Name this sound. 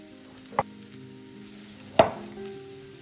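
frying pan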